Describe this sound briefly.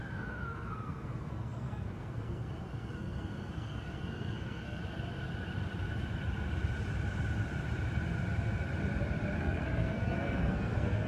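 Steady low rumble of city traffic.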